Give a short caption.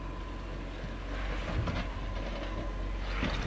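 A vehicle engine running steadily on an off-road trail, with scattered knocks and clatter.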